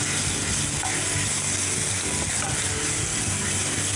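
Kashmiri red chilli paste sizzling in hot sesame oil in a nonstick pan while a spatula stirs it: a steady frying hiss with a few light scrapes of the spatula.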